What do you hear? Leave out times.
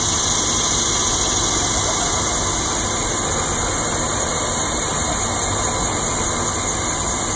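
Steady machine whir with a high hiss from a DIY laser engraver running its cooling fan and stepper motors while the laser burns.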